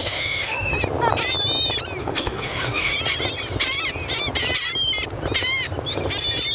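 A flock of gulls calling at close range: a dense, unbroken stream of short, high, overlapping cries from many birds at once.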